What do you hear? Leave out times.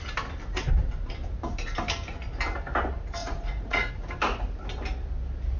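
Irregular light clicks and knocks of metal and plastic parts being handled: a car's new air-conditioning condenser being worked up into place from below behind the front grille.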